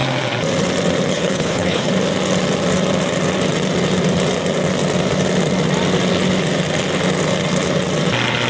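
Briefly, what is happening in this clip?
Engines of a giant radio-controlled B-29 model aircraft running on the ground.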